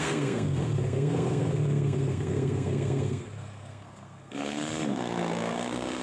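Honda C70 with a swapped 200cc SOHC engine revving, its throttle blipped so the pitch rises and falls again and again. After a short lull about three and a half seconds in, a motorcycle engine revs up and down once more.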